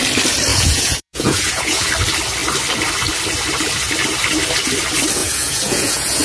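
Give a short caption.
Water running steadily from an expandable garden hose into an inflatable paddling pool, a constant splashing hiss.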